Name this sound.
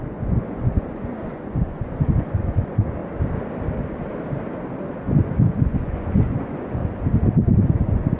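wind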